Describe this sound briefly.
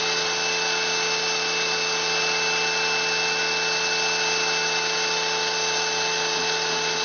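Electric tile saw running steadily as its blade grinds through a small piece of petrified wood held against it by hand.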